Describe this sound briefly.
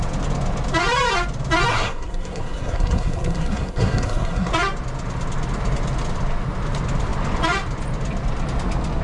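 Steady low drone of a Volvo B11R coach running at highway speed, heard from the driver's cabin: its diesel engine and tyre noise.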